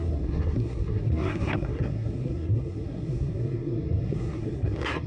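Freight train of tank cars rolling past a grade crossing, heard from inside a stopped car as a steady low rumble with a few sharp clicks.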